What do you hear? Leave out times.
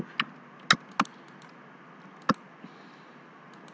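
Computer mouse clicks and keyboard keystrokes as CAD commands are entered: short, sharp clicks at irregular intervals.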